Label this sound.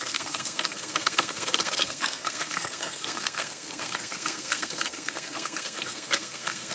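kitchen faucet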